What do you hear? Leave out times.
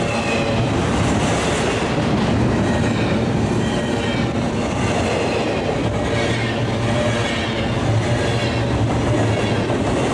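Double-stack intermodal train's loaded well cars rolling past close by: a steady, loud wheel-on-rail rumble with a low hum and a regularly repeating clatter of wheels over the rail joints.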